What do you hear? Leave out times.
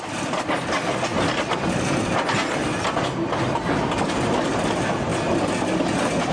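Narrow-gauge steam train rolling slowly, its wheels clicking over the rail joints.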